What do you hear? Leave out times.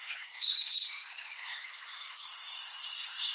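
Small songbirds chirping and trilling in bursts, with quieter stretches in between.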